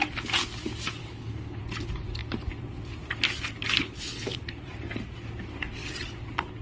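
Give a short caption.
Paper handling as a workbook page is lifted and turned: a run of short, irregular rustles and crinkles over a steady low hum.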